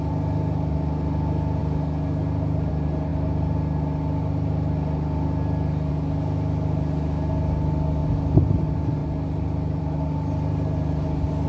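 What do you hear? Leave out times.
Two front-loading washing machines, a Whirlpool FSCR70420 and an AEG L88840, running their rinse cycles side by side.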